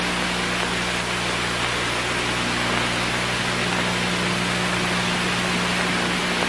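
Steady hiss with a low electrical hum underneath: the bare noise floor of an old television recording, with no programme sound.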